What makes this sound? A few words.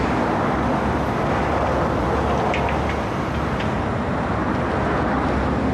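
excavator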